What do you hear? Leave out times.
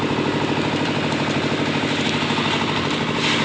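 Engine of a concrete mixer running steadily with an even pulse.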